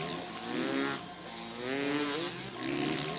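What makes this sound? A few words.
motorcycle engine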